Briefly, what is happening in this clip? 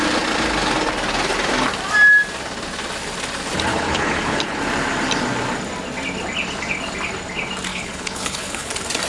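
A heavy vehicle's engine running steadily near road works, with shovels scraping and spreading loose asphalt mix.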